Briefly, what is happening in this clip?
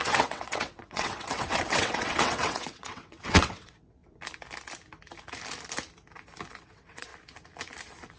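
Foil-lined coffee bag crinkling and rustling as it is handled and opened.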